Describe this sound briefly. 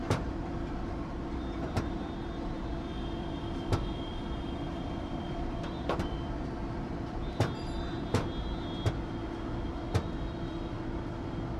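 Wooden rolling pin rolling out dough on a steel counter.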